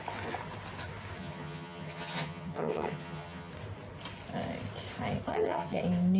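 Metal cutlery clinking as pieces are handled and taken out of their plastic wrapping, with one sharp clink about two and a half seconds in. A few murmured vocal sounds follow.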